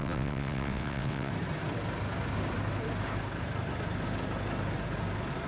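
Open-top safari jeep's engine idling steadily, heard from inside the vehicle.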